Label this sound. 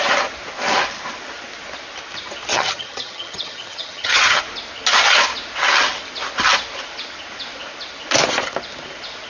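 shovel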